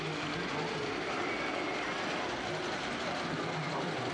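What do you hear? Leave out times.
Steel roller coaster train running along its track, a steady rattling rumble of wheels on rails, with fairground crowd voices mixed in.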